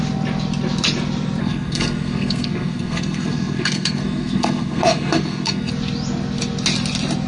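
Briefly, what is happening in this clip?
A cleaver knocking and scraping on a thick wooden chopping block.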